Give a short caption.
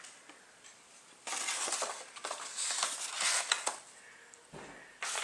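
Paper crackling and rustling as a folded leaflet is unfolded and handled, in three bursts with quiet between them.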